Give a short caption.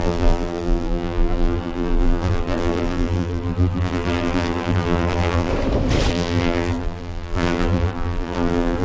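Wind buffeting the camera microphone and the tyres of a Canyon Torque:ON electric mountain bike rolling fast over a dirt and leaf-covered trail: a steady, loud rushing rumble that eases off briefly a few times.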